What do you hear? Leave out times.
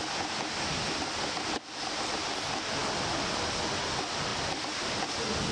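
Swimmers splashing through the water of an indoor pool: a steady wash of water noise.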